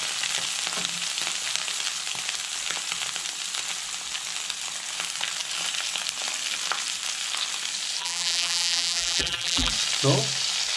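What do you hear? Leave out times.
Chicken cutlets wrapped in mutton fat sizzling and crackling in a stainless steel pan on a low flame as the fat renders.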